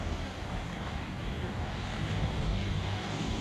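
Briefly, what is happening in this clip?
A car engine running close by.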